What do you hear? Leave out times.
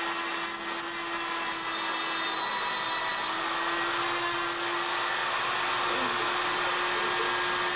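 Handheld die grinder running at a steady whine while grinding metal and throwing sparks. The high, hissing grinding noise drops back briefly a few times as the contact eases off.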